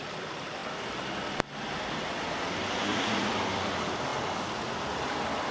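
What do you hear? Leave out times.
Steady rushing background noise like running water.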